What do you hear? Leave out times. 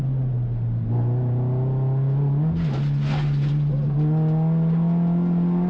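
Race car engine under load, its pitch climbing steadily through the gears.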